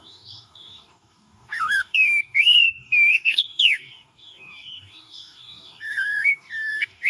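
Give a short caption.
Oriental magpie-robin singing.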